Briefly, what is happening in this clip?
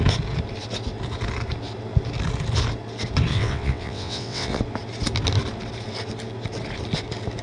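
Spoon scraping the seeds and soft core out of a halved white melon (shirouri): quiet, irregular scrapes and small clicks.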